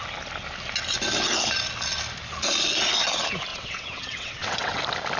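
Metal spatula stirring a steaming chicken-gizzard curry in a clay pot, scraping and clinking against the earthenware in three spells, the loudest about three seconds in.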